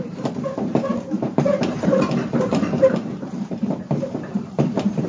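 Commuter train car rattling and creaking as it sways in an earthquake, with many small clicks and knocks and short squeaks running through it.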